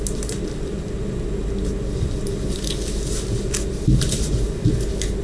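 Hands smoothing and pressing a diamond-painting canvas flat, its thick plastic cover film faintly rustling and rubbing, with two soft thumps about three and a half seconds in.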